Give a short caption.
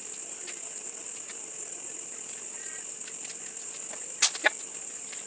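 Shots from a .177 Sharp air rifle: scattered short sharp clicks.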